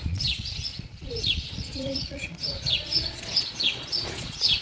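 A small bird chirping over and over, each chirp a short high note sliding downward, about two a second.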